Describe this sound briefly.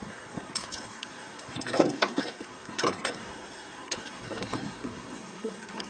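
Light metallic clinks and knocks from fishing tackle being handled in an aluminum boat. There are scattered sharp clicks.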